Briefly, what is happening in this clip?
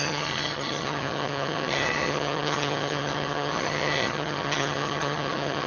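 Surface grinder running with a steady motor and wheel hum.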